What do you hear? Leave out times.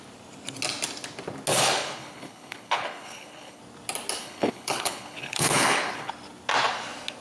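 Snap Circuits Jr. snap bars being snapped into place on the clear plastic base grid.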